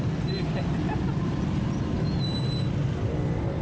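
Busy street traffic: a steady low rumble of motorcycle and auto-rickshaw engines running, with brief high-pitched tones about half a second in and again around the middle.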